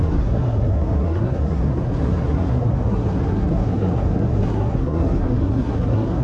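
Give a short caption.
Steady low rumble of wind and tyre noise from a car cruising at about 113 km/h, with strong wind buffeting the microphone.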